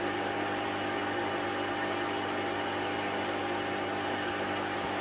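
Aquarium pump running: a steady hum with an even hiss over it.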